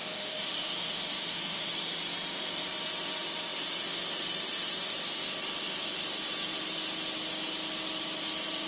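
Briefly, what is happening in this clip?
Cook's AC-36 thin-kerf band sawmill running steadily, its engine held at a constant speed while the band blade, a little dull, cuts lengthwise through a large red oak log.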